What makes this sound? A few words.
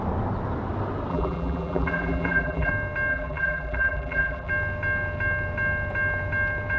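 crossing bell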